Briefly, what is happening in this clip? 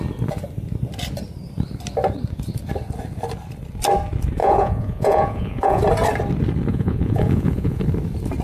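Metal tongs clinking against a frying pan and hot metal ball.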